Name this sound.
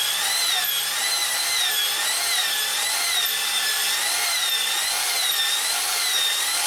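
cylinder hone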